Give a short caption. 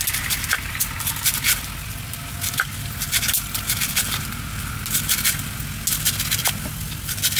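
Knife slicing through stalks on a wooden chopping board.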